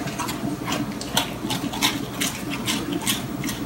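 A dog chewing crackers, with faint, crisp crunches coming irregularly a few times a second.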